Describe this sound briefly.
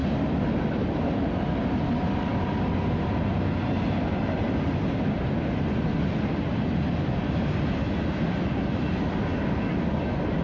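BNSF freight train's cars rolling steadily past: a continuous rumble of steel wheels on the rails with some clickety-clack over the rail joints.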